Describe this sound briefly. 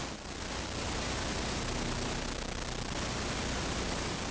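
Loud, steady rushing hiss like static, with a few short dips in level.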